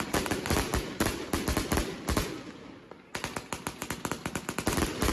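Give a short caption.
Triplex XB4100 'Air Force One' fireworks compound cake firing a rapid run of shots and bursts.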